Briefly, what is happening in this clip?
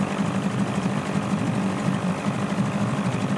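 Evinrude 35 hp two-cylinder two-stroke outboard running steadily with its cowling off, a fast, even mechanical clatter that holds the same speed throughout.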